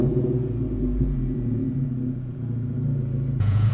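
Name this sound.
car exhaust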